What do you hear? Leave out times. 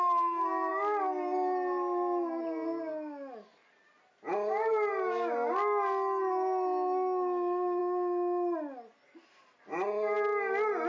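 White Swiss Shepherd dog howling.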